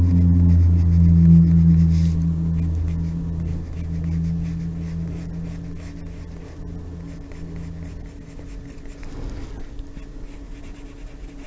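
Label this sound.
pencil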